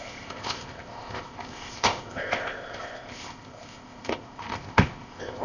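A plastic model kit's parts, decal sheet and instruction booklet being handled and packed back into the cardboard box: rustling with sharp knocks and taps, the loudest about two seconds in and another near the end, over a faint steady hum.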